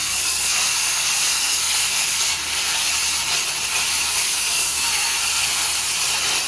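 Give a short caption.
Large pot of whitebait at a rolling boil: a steady hiss of steam and churning water, with a low rumble underneath.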